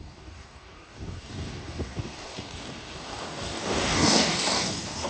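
72-volt electric Razor MX pit bike with an upgrade kit climbing a dirt hill, its rear tyre spinning and throwing up dirt and gravel. The noise builds and is loudest about three and a half seconds in, as the bike passes close by, then eases off.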